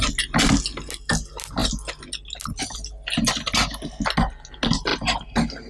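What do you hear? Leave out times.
Mouth sounds of eating by hand.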